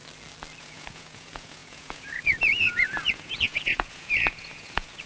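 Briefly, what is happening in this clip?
Birds chirping.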